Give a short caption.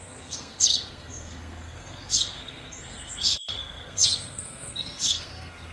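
House sparrows chirping.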